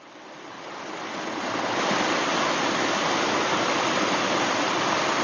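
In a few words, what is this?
rushing noise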